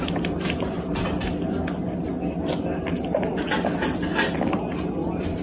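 A Chihuahua chewing wet dog food taken from fingers, faint, with scattered small wet clicks of its mouth and teeth.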